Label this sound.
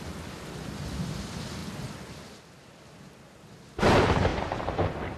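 thunderstorm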